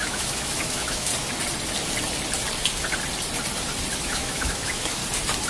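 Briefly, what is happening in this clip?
Steady rain falling on rainforest foliage.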